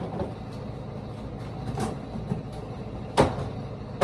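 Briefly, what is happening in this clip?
Groceries being loaded into a refrigerator: scattered knocks and clunks of items set onto shelves and the fridge door being handled, over a steady hum.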